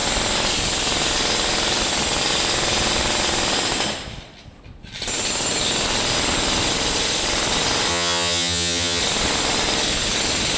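Ryu RDH 50 electric demolition hammer chiselling into a reinforced concrete slab, hammering continuously. It stops for about a second around four seconds in, then starts again.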